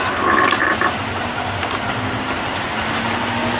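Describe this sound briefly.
Kintetsu 15200-series eight-car train running on away from the crossing with a steady rumble of wheels on rail.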